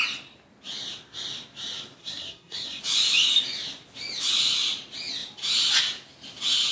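Alexandrine parakeet giving a run of about a dozen harsh calls, short at first, then longer and louder from about two and a half seconds in.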